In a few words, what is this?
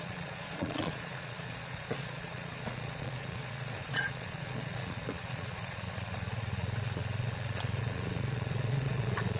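engine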